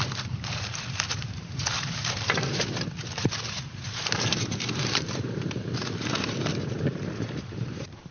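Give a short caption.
Aluminium foil crinkling and crackling in irregular bursts as a foil packet is folded shut by hand, over a steady low rush. The packet is being resealed to cook a little longer.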